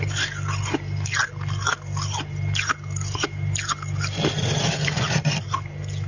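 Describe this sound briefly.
Close-miked crunching of soft freezer frost: irregular bites, chewing and scrapes, dense and crackly, over a steady low hum.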